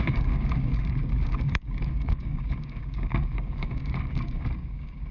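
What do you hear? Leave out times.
Single Astir 77 glider rolling out on the ground after landing: the wheel and airframe rumble and rattle over the rough strip, fading steadily as the glider slows to a stop.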